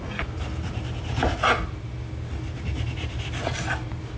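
Kitchen knife cutting the peel off an orange on a wooden cutting board: faint slicing and scraping, with two short louder sounds about one and a half seconds in.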